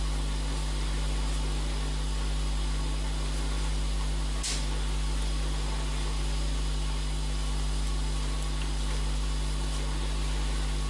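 A steady low hum with a faint hiss, with one short click about four seconds in.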